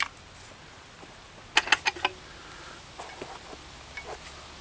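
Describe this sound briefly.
Clicks and knocks of a rifle being handled and laid into a hard rifle case.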